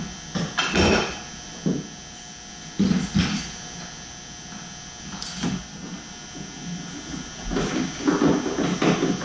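Scattered knocks and clunks of Thule roof-rack cross bars being handled and set on a van's metal roof, with one sharp knock about half a second in and a run of softer handling knocks near the end.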